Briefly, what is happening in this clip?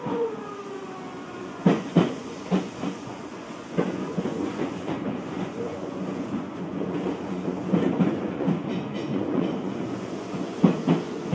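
Odakyu 1000 series electric train running between stations, heard from inside the car.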